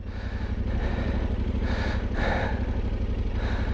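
Yamaha Ténéré 700's parallel-twin engine running as the motorcycle is ridden, picking up over the first second and then holding steady.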